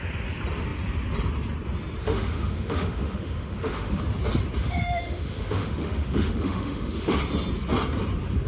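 VL80S electric locomotive passing at the head of a freight train: a steady low rumble with irregular wheel clicks over the rail joints.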